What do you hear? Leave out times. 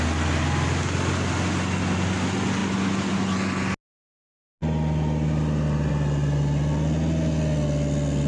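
Tractor engine working a rotary tiller through a flooded paddy field.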